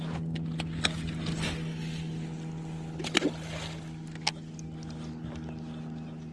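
Bass boat's electric trolling motor humming steadily, with a few sharp clicks over it, the loudest about three and a half seconds in.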